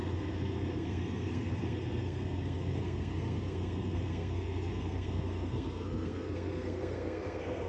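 Tractor-powered threshing machine running steadily while threshing fennel: a continuous low engine drone under the thresher's broad whirring noise.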